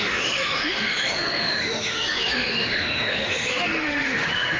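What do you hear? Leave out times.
Several caged white-rumped shamas (murai batu) singing at once in contest: a dense, continuous tangle of overlapping whistled phrases and fast trills, with voices murmuring underneath.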